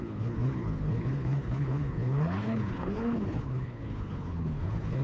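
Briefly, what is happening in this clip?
Ski-Doo Freeride snowmobile's two-stroke engine running under way.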